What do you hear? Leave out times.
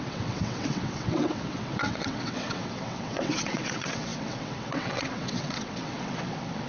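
PVC pipes being pushed into PVC fittings and handled: a series of scattered short plastic clicks and knocks, about nine in all.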